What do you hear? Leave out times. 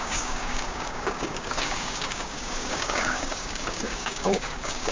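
Rustling and clattering of items being handled and pulled from a dumpster, with irregular small knocks over a steady low hum.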